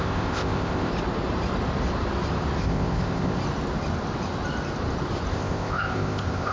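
Steady low rumble and hiss of background noise on a nest-box microphone, with a few faint short high calls in the last couple of seconds.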